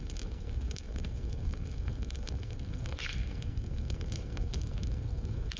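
Fireplace fire crackling: a low steady rumble of flames with scattered sharp pops, the loudest about three seconds in and another near the end.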